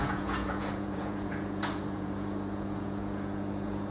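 A cat pawing at an aluminium window frame and sill, with a few light scrapes and clicks in the first half-second and one sharp click a little before the middle, over a steady low hum.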